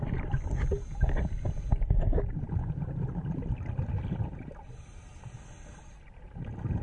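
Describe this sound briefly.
A scuba diver breathing through a regulator underwater.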